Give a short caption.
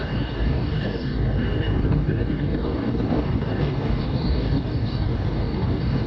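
MBTA commuter rail bilevel coaches rolling past at speed: a steady rumble of wheels on the rails.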